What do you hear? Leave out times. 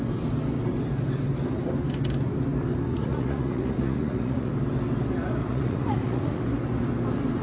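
Steady mechanical hum of a metro station's escalators and machinery.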